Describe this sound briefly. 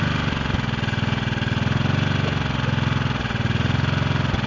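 Small engine fitted with a Pantone-style GEET fuel processor, running steadily with a low hum and a hissing exhaust noise that swell and ease slightly.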